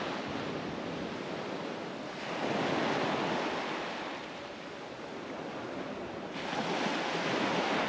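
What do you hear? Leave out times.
Small waves breaking and washing up a pebbly beach.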